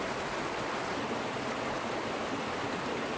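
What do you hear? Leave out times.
Steady rushing of a nearby stream, an even water noise without breaks.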